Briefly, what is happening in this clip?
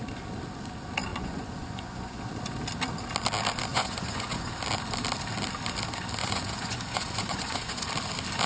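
Steady wind and road rumble on a handlebar-mounted GoPro Hero 2 as the bicycle rolls along, with occasional knocks and rattles over bumps in the pavement.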